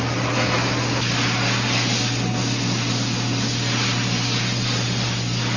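Dog-wash station's hose blow dryer running, a steady rush of air over a low steady hum, blowing on a wet dog's coat. It cuts off suddenly near the end.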